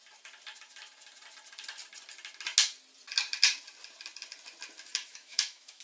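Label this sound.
cordless drill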